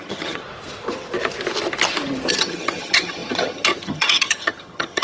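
Sharp clicks and light clatter from plastic wiring-harness connectors and a small metal pick tool being worked on the engine, with a quick run of clicks near the end.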